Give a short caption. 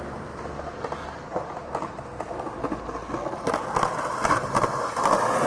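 Skateboard wheels rolling over rough concrete, with several sharp clacks of the board hitting the ground.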